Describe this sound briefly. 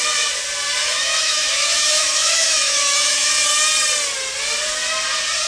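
Micro FPV quadcopter's motors and propellers whining in flight.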